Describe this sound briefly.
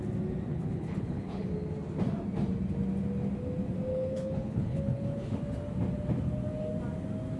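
Interior running sound of a JNR Series 117 electric train's motor car as it accelerates: the traction motor whine rises steadily in pitch over a dense under-floor rumble. A few sharp clacks come from the wheels running over rail joints and points.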